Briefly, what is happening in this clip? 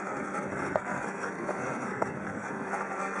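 Steady wind noise on the microphone of a bicycle-mounted compact camera while riding, with small ticks and rattles scattered throughout.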